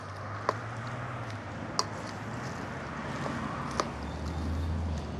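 Wooden spoon stirring chopped vegetables in a metal cooking pot, knocking against the pot four times, over a steady low hum.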